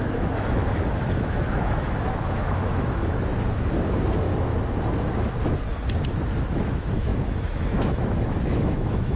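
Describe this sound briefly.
Road traffic going by, heard from a moving bicycle, with wind rumbling steadily on the microphone.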